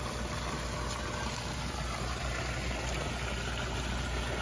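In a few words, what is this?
pond water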